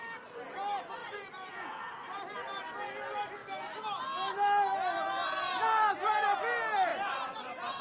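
A crowd of photographers calling out over one another at once, a babble of shouted voices that grows louder in the middle.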